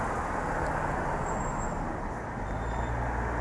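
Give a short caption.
Street traffic: car engines running and cars passing in a steady rush of noise.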